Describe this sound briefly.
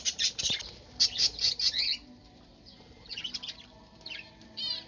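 A mixed aviary flock of budgerigars and other small parrots chirping and chattering, many short high calls overlapping.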